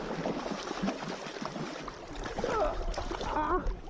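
A hooked trout thrashing and splashing at the water's surface as it is played. A person's voice calls out over the splashing in the last second or so.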